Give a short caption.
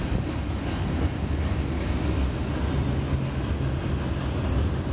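Norfolk Southern mixed freight train rolling past, its boxcars and tank cars running steadily over the rails.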